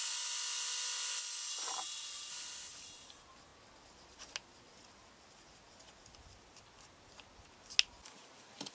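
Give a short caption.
A bench power tool runs as a stabilized oak handle scale is worked against it.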